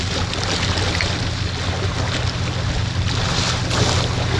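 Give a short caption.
Wind buffeting the microphone over waves at the shore, gusting unevenly, with a steady low hum underneath.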